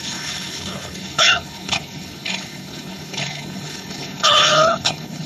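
A sick black cat meowing twice: a short meow about one and a half seconds in, then a longer, louder one near the end. The cat is very ill, has stopped eating and is breathing with difficulty.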